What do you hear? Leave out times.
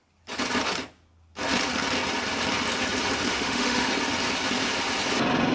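Cordless drill driving a 76 mm hole saw through the sheet-metal front guard of a GQ Patrol: two short trigger blips.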